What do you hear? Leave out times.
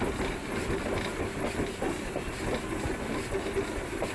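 Steam locomotive rolling slowly along the rails, heard from on board: a steady rumble with irregular clanks and clatter of the wheels and running gear, and a faint hiss of steam.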